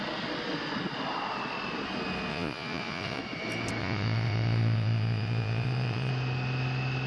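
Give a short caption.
BMW K1600 GTL's inline-six engine under way, with wind rushing over the microphone.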